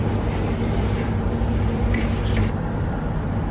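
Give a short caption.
A metal spoon stirring thick, wet batter in a stainless steel bowl: soft squishing with small scrapes and clinks of spoon on bowl, over a steady low hum.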